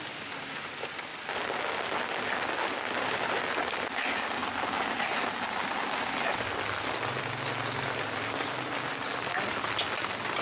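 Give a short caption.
Steady rain falling, an even hiss with individual drops pattering on surfaces.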